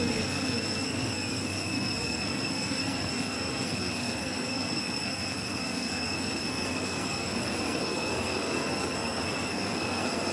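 Steady high-pitched insect drone, an unbroken whine over a constant hiss of background noise.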